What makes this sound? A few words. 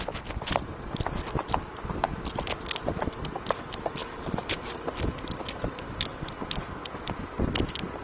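horse hooves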